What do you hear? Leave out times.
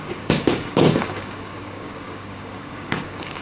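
Foamy white dish-soap and glue slime squished and folded by hand, giving a scattered series of small pops and clicks.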